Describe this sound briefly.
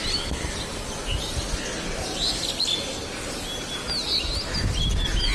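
Many small birds chirping and twittering in trees.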